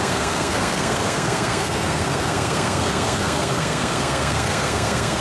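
Fast, muddy floodwater of a swollen river rushing past in a steady, unbroken noise.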